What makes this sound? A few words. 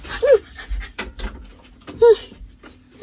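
squeaky calls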